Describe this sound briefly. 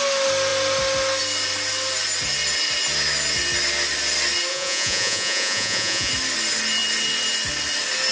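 Table saw ripping a thin strip off a plywood board.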